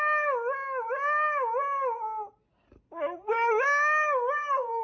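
Husky howling in long calls whose pitch wavers up and down. It breaks off about two and a half seconds in, then starts again half a second later.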